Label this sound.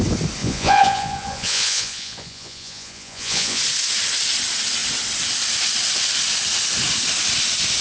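steam locomotive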